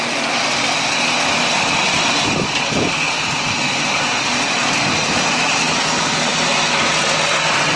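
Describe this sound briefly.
Hammer mill pulverizer running steadily while grinding drumstick (moringa) leaves into fine powder: a continuous machine hum under a dense rushing noise.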